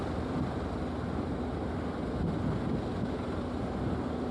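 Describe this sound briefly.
Engine running steadily: a faint even hum under a rumbling noise.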